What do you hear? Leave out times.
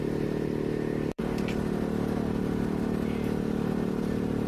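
A vehicle engine idling with a steady, even hum.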